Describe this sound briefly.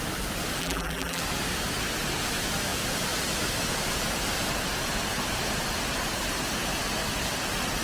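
Shifen Waterfall, a wide ledge waterfall on the Keelung River, pouring steadily into its deep pool: a loud, even rush of falling water that does not change.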